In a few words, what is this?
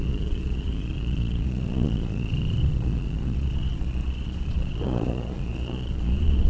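animal call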